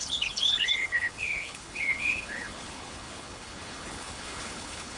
Soundscapes > Nature
A recording at RSPB Campfield marsh.